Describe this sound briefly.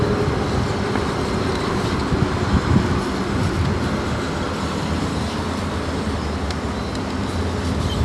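Axial SCX6 1/6-scale RC rock crawler's electric motor and geared drivetrain whining as it crawls up over rocks, with several louder surges of throttle.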